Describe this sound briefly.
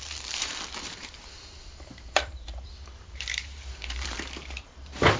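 Rustling and crinkling with a few sharp knocks.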